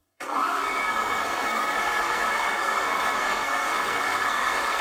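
Starter motor cranking the Citroën XM's 3.0 V6 24V engine with the spark plugs out, so it spins freely without firing: a steady whirring whine that spins up over the first half second, holds evenly, then cuts off suddenly near the end. The cranking turns the belt-driven hydraulic pump and pushes fresh oil through the engine.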